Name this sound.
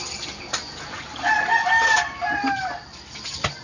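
rooster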